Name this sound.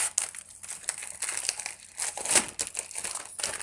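bottle label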